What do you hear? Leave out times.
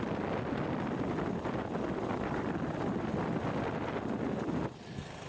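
Baja mini bike's small engine running at speed, mixed with wind rushing over the helmet camera's microphone.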